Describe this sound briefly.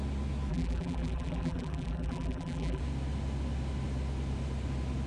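Steady drone of a single-engine light aircraft's piston engine and propeller, heard from inside the cabin in flight.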